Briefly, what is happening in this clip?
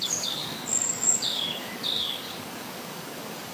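Woodland birds calling and singing over a steady hiss of outdoor ambience.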